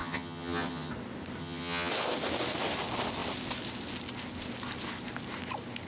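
Fabric rustling and handling noise close to the microphone as it brushes against a plush toy: a short rustle about half a second in, a louder swish about two seconds in, then small scattered clicks.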